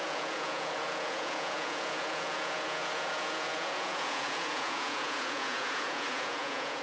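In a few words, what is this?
motorcycles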